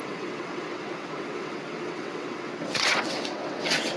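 Low steady hiss, then about three seconds in a sudden short swish and rustle of handling noise as the handheld camera is moved.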